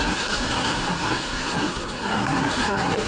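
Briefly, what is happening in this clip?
Wind buffeting a moving camera's microphone during a ride, with frequent short knocks and rattles from rough ground.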